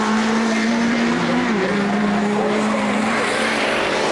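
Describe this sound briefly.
Racing touring car engines running hard as the cars lap past. The sound is continuous, with several engine notes overlapping and rising and falling in pitch.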